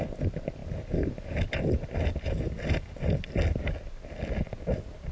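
Wading boot scuffing and knocking against the stones of a riverbed, heard underwater through the camera's housing: irregular scrapes and knocks, several a second.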